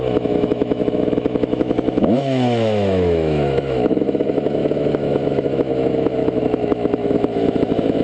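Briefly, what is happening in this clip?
Dirt bike engine heard from the bike itself while riding a rocky trail, the revs rising and falling constantly as the throttle is worked.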